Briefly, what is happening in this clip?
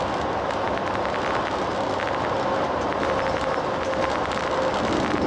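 Limousine bus on the move, heard inside the cabin: a steady wash of tyre and road noise with a faint engine hum, even in level throughout.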